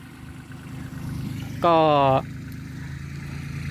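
Small farm tractor engine running steadily as the tractors work the field planting corn, growing a little louder about a second in.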